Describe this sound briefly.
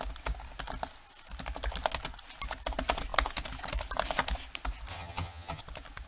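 Fast typing on a computer keyboard, a dense, irregular stream of key clicks throughout.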